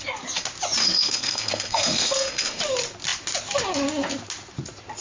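Jack Russell terrier scratching rapidly with its claws under an armchair and whining in short cries that fall in pitch, trying to get at a tennis ball lodged beneath it. The scratching stops about a second before the end.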